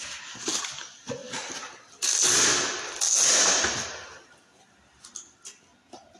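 Handling and clothing-rustle noise right at the phone's microphone as someone moves beside it and sits down on a plastic stool, with a few knocks, two loud rustling swells between about one and a half and four seconds in, then near quiet with a few faint clicks.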